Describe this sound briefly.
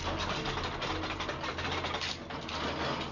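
Excavator's car-dismantling claw tearing and crunching through the scrap metal of a wrecked car, with many irregular metallic clanks and crackles. Under them runs the steady low drone of the excavator's engine and hydraulics.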